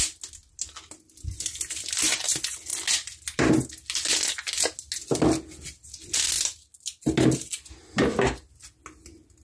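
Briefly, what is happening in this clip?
Plastic sleeves of frozen freezer pops crinkling and rustling in irregular bursts as they are handled and laid out on a wooden table.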